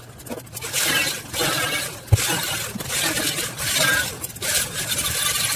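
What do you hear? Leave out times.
Electric arc welding on a stainless steel frame.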